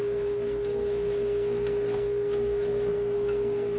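A loud, steady single-pitched hum that holds one pitch without a break, over a low rumble.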